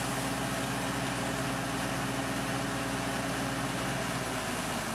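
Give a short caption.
Tractor engine running steadily while driving a PTO water pump.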